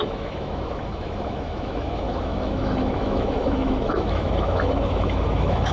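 Small skiff under way on an electric trolling motor: water trickling and lapping along the hull over a low steady hum, slowly growing louder, with a few light clicks.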